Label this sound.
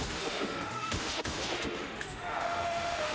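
gunfire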